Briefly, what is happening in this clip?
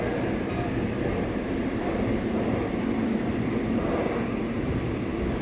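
Seoul Subway Line 8 train running between stations.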